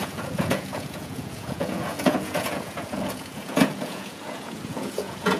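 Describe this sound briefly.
Scattered light clicks and knocks at an irregular pace from a foil-wrapped fish being handled on a wire charcoal grill, with some wind on the microphone.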